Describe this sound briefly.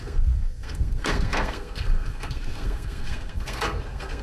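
Hand tools and wiring being handled inside a furnace's sheet-metal cabinet: scattered clicks and knocks.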